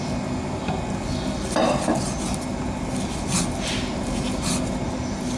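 Kitchen knife cutting fried fish cake on a wooden chopping board. One sharp knock of the blade on the board about one and a half seconds in is followed by a smaller one, then a few soft taps.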